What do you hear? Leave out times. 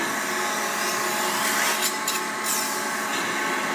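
CNC metal spinning lathe forming a spinning sheet-metal disc over a mandrel: the forming roller rubs and scrapes on the metal with a steady ringing squeal.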